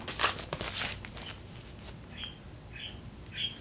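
An LP record jacket being handled and moved, giving a few quick crinkly rustles in the first second or so. A few faint short high chirps follow later.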